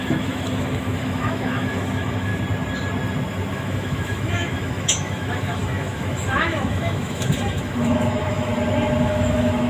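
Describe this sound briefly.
Tram running, heard from inside the passenger car: a pitched electric whine from the drive comes and goes in stretches over the steady rumble of the wheels on the rails.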